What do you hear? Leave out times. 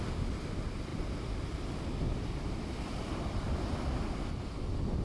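Small surf waves breaking and washing up a sandy beach.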